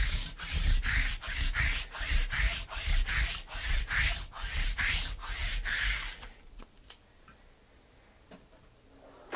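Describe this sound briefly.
Scattered knocks and clicks of something being handled.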